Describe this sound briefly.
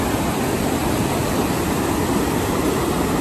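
Fast mountain stream running over rocks.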